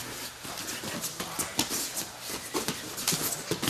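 Bare feet stamping, shuffling and slapping on grappling mats, with bodies scuffling against each other as two grapplers scramble through a standing takedown exchange. The knocks come irregularly, several a second, with louder thuds toward the end.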